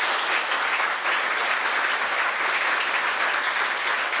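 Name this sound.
audience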